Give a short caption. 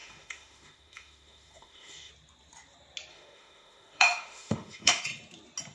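A metal spoon and fork scraping and clinking against a ceramic plate as the last noodles are gathered up. The clinks and scrapes come in irregular clusters with quieter pauses between.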